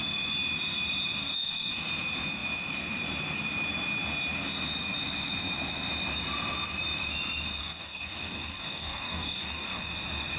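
Coal hopper cars of a freight train rolling past, their steel wheels squealing against the rails in several steady high-pitched tones over a low rumble. The sound eases off slowly near the end as the last car moves away.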